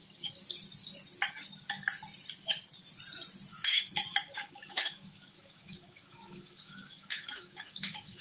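Sparse, irregular light clicks and clinks of cookware at a frying pan of shrimp in ghee, over a faint low hum.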